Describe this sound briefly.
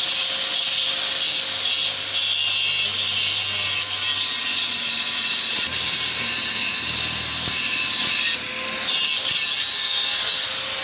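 Electric angle grinder with its disc grinding into the steel swingarm of a Bajaj Discover motorcycle, a steady motor whine under harsh abrasive noise that shifts as the disc bites.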